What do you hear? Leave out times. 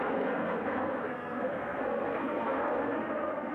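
Panavia Tornado jet with its twin RB199 turbofans flying past.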